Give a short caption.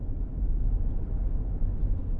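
Cab noise of a 16-foot moving van towing a car carrier at highway speed: a steady low rumble of engine and road, with the engine's hum shifting in pitch now and then.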